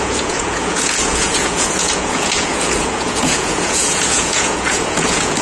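Pages of a children's book being turned and handled: a few short paper rustles and crackles over steady room noise.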